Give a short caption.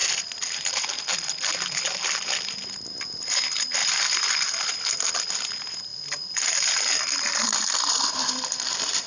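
Noodles boiling hard in a wide metal pan over a wood-fired clay stove: a dense, steady bubbling and sputtering full of small pops and clicks, with the burning wood crackling.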